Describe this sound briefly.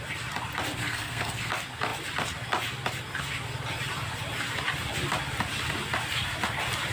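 Irregular scrapes and taps of a small plastic tool mashing crumbly bait mix against the bottom of a plastic tray, over a steady low hum.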